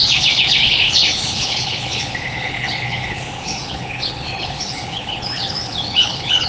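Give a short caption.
Songbirds singing.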